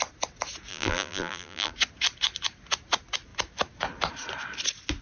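Rapid light tapping, about four to five taps a second, of an ink applicator being dabbed onto a small birdhouse to ink it, with a couple of louder taps about four seconds in.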